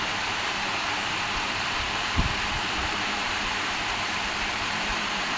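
Steady hiss of background noise, like a fan running, with one short low thump a little under two and a half seconds in.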